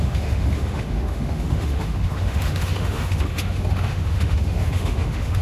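Harbour ambience: a steady low rumble with light scattered ticks and faint water sounds.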